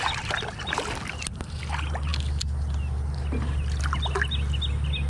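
A small bass being unhooked and let go over the side of a kayak: two sharp clicks from handling the rod and reel, then light splashing about four seconds in as the fish goes back into the water, over a steady low rumble that starts about two seconds in.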